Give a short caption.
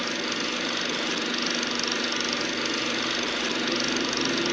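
A steady mechanical whirr with hiss and faint hum, even in level and unchanging.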